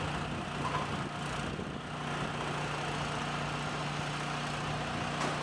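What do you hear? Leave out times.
Engine running steadily at an even speed, with a constant low hum, while the self-erecting jig is raised.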